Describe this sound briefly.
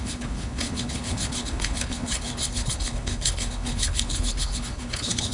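Carbide gasket scraper rasping old gasket sealer off the water pump mounting surface of a Chevy Cruze's 1.4 turbo engine, in quick repeated strokes.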